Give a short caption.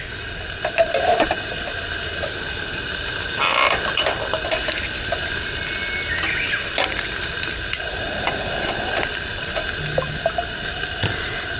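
Wood fire hissing steadily with a thin whistling tone, with a few sharp pops.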